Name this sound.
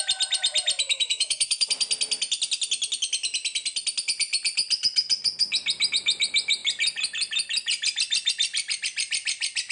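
lovebird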